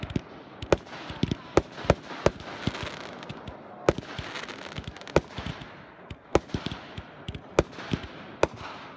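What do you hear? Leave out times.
Multi-shot consumer fireworks cake firing.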